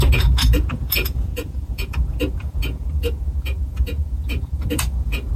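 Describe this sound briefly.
A clock ticking steadily and quickly, with a few clinks and knocks of metal parts being handled in a mainspring winder.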